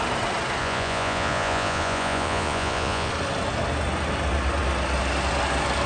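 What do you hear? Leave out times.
G Vernier FV3 universal milling machine running with a steady mechanical hum from its motor and gearing, its table being driven along the X axis.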